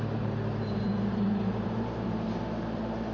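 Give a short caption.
Steady machine hum from running shop equipment, a low drone with a few steady tones and an even hiss over it.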